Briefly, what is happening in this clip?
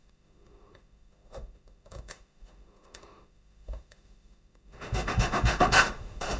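A hand tool scraping and rubbing on the thin wooden planking of a model ship.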